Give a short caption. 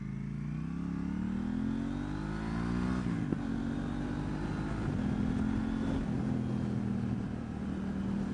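2019 KTM 790 Duke's parallel-twin engine through a Mivv Delta aftermarket exhaust, heard from inside the rider's helmet.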